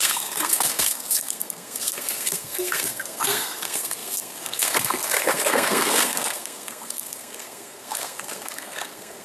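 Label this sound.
water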